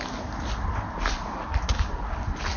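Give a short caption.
Footsteps of a person walking at a steady pace on a hard paved path, each step a short scuff or click. A low rumble from wind or the hand-held phone runs underneath.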